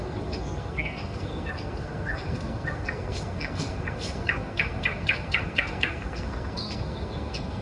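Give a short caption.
Several songbirds singing in spring woodland. Phrases of rapid repeated notes come and go over a steady low background noise.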